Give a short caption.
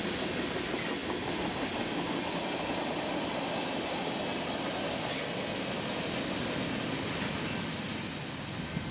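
A Canadian Pacific mixed freight train's cars (tank cars, covered hoppers, boxcars) rolling past, with steady wheel-on-rail noise and repeated clicking over the rail joints.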